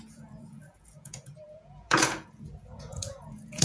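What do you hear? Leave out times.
Scattered small clicks and taps of hands prying and handling parts inside an opened iPad 2 as the loudspeaker assembly is worked loose.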